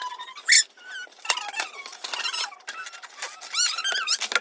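Cardboard toy box and its plastic packaging being handled and opened: scattered squeaks and rustles with short clicks as the packaging is pulled and slid apart.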